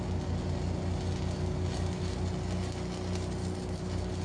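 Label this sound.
welding arc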